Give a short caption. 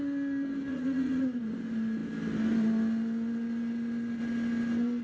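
Motorcycle engine heard from the rider's own bike while under way, over wind rush. Its note rises and falls with the throttle through the bends.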